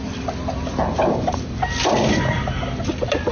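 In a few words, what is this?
rooster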